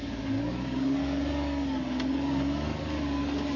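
Kawasaki Mule Pro FXR side-by-side's three-cylinder engine and drivetrain pulling steadily at crawl speed in four-wheel-drive low, the pitch wavering slightly with the throttle.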